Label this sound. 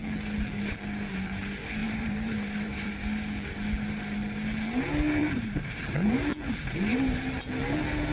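jet ski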